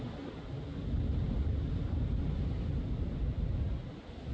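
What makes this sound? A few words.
wind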